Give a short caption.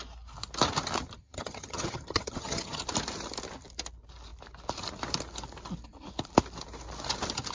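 Vapor-barrier sheeting crinkling and rustling irregularly as hands work it around a hole, with sharp crackles now and then.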